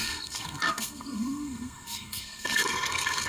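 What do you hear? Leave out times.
Wooden spatula stirring potatoes through watery tomato masala in an aluminium pot, with two sharp knocks of the spatula against the pot.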